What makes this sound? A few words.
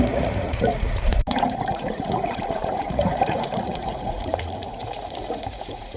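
underwater bubbles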